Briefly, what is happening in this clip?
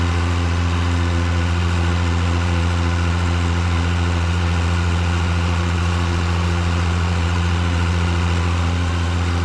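Caterpillar D3C LGP dozer's diesel engine running steadily while the dozer pushes dirt.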